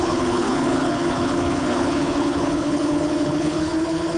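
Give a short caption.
Quadcopter's brushless motors and 6x4.5 carbon-reinforced props whirring in flight, close to the onboard camera's microphone: a loud steady hum with its pitch wavering slightly as the throttle changes, over rushing air noise.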